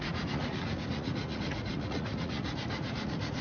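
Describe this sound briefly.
Sandpaper rubbing on teak wood: continuous scratchy sanding in fast, even strokes.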